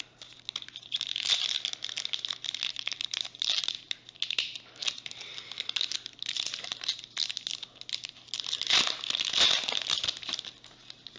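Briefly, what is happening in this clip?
Plastic wrapper of a Topps Opening Day baseball card pack being torn open and crinkled by hand.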